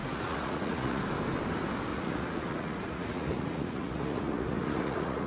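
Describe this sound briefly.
Sea surf washing up onto a sandy beach.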